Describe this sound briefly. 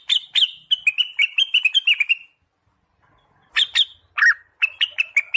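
Orange-spotted bulbul (cucak wilis) singing.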